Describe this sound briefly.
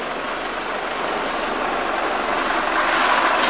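Car engine running as the car drives in and idles.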